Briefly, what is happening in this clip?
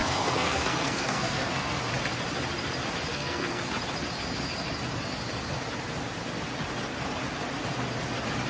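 Several toy electric trains running on the layout's track: a steady whir of motors and rattle of wheels on rails.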